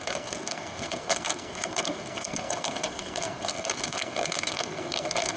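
Cut pieces of PVC foam board being handled and set down on a steel-topped workbench: an irregular run of light clicks, taps and rustles, several a second.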